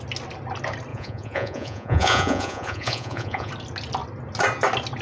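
Chopped raw pork being mixed by hand in a steel bowl: wet squelching with quick clicks and clinks, loudest about two seconds in.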